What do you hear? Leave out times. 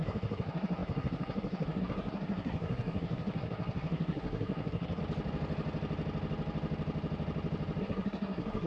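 Engine of a small outrigger fishing boat running steadily under way, a constant loud drone.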